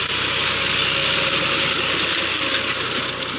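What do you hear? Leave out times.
John Deere 5050D tractor's three-cylinder diesel engine running steadily under load as it pulls a disc harrow through the soil.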